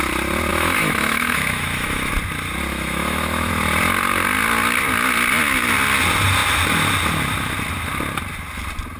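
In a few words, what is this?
dirt bike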